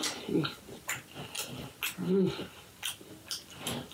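Soft close-up chewing with many small mouth clicks and smacks, and a brief hummed sound about two seconds in.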